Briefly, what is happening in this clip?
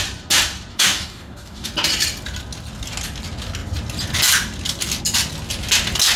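Smashed DJI FPV drone being pulled and snapped apart by hand: an irregular run of sharp plastic cracks and clicks.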